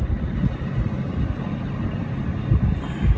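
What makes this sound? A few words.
fan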